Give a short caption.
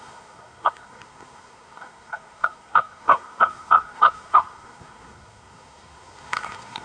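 A series of turkey yelps: two single notes.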